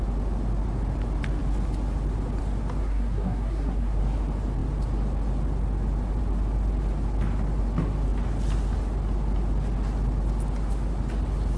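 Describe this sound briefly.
Steady low hum and room noise.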